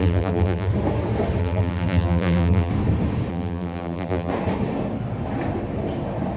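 Inside a moving Indian Railways passenger coach: a loud, steady running rumble of the train with irregular clicks and knocks from the wheels and fittings.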